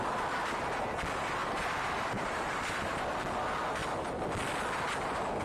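Concert crowd screaming continuously, loud enough to overload a phone's microphone into a steady, distorted wall of noise.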